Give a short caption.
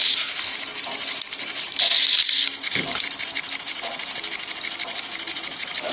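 Small antique mother-of-pearl Zappler clock, its short pendulum swinging in front of the dial, ticking fast and lightly.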